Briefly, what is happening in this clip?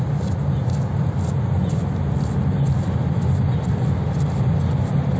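Steady low rumble of an electric commuter train approaching along an elevated railway track, slowly growing louder, mixed with distant road traffic noise.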